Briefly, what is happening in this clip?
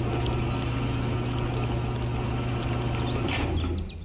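Small electric motor of a homemade toy concrete mixer running with a steady hum and light rattle, turning its drum.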